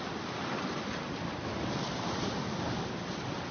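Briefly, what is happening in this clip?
Ocean surf.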